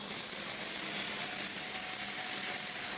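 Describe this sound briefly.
Electric arc welding: the arc gives a loud, steady crackling hiss, with a faint steady hum underneath.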